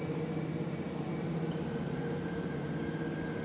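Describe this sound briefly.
Class 060-EA electric locomotive and its train moving through the station.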